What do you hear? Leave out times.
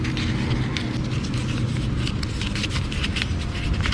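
Sandpaper rubbing by hand over a small molded mount piece, in a few short scratchy strokes, to smooth its surface before painting.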